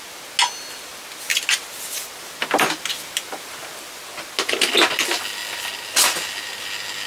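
Hard clicks and knocks of a resin ashtray being set down and shifted on a turntable's metal plate, several separate clinks about a second apart. A faint steady hum starts about five and a half seconds in.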